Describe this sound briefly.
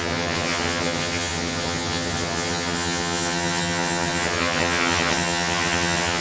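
Heavy tropical-storm rain pouring steadily.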